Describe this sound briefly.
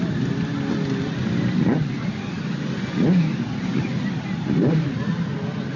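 A crowd of motorcycles idling and creeping along in a dense pack, with riders blipping their throttles.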